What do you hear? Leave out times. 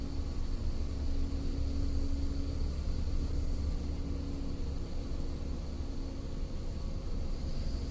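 City bus driving at a steady speed, heard from inside the passenger cabin: a continuous low engine and road rumble with a steady hum over it.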